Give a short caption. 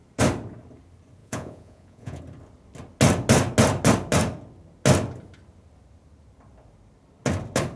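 Ball-peen hammer striking a small metal piece on a steel bench top to dull a sharp edge, likely a wheel-balancing weight being flattened before it is wrapped on a spoke. The blows are sharp and irregular: some single, and others in quick runs of four or five.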